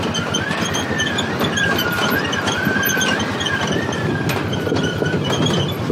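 Open off-road buggy driving over rough ground: a steady, slightly wavering high whine over rumbling and rattling, with a few knocks. The whine fades about a second before the end.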